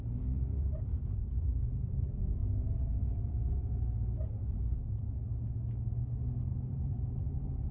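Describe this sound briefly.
Moving car's engine and road noise: a steady low rumble with a faint engine hum that rises and falls a little. A few light clicks sound along the way.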